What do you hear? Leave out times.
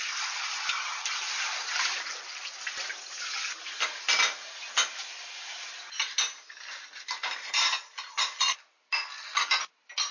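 Tap water running into a sink of dirty dishes.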